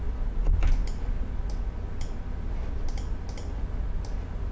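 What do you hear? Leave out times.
Computer mouse and keyboard clicks: about two dozen light, irregular clicks over a faint low hum.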